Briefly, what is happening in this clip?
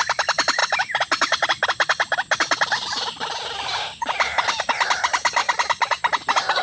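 Watercock (kora) calls.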